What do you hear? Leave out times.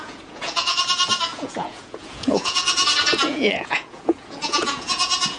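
Goats bleating repeatedly in a barn.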